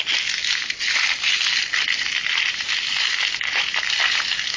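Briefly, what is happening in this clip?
Clear plastic wrapping crinkling as it is handled and pulled open by hand, a continuous run of small crackles.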